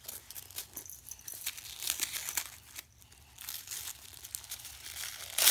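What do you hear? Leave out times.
Paper crinkling and tearing in irregular rustles as a gift box is unwrapped by hand, pulling off wrapping and tissue paper, with a few louder tears scattered through.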